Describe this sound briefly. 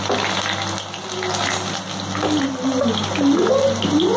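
Hot oil sizzling in a frying pan as fried chicken kebab pieces are lifted out with a metal slotted spatula, with scattered clicks and scrapes of the spatula on the pan. The bubbling has died down enough that the kebabs are taken as cooked.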